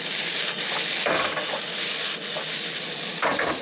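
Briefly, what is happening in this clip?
Kitchen knife chopping on a wooden cutting board in runs of sharp taps, over food sizzling in a frying pan.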